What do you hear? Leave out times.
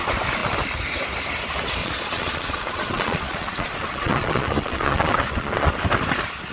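Passenger train running at speed, heard from an open window: a steady rushing rumble of wheels on the rails, with irregular clattering knocks and air rushing past.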